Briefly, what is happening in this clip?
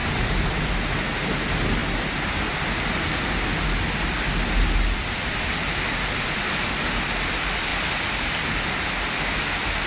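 Heavy storm rain pouring down in a steady hiss.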